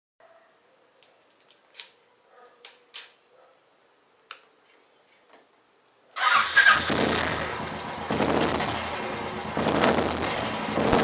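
A few faint clicks, then a motorcycle engine starts abruptly about six seconds in and runs steadily at idle.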